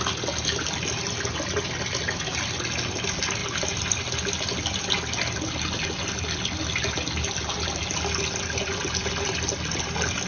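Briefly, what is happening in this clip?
Steady running and splashing of water from an aquarium filter's return into the tank surface, with a few small sharp knocks over it.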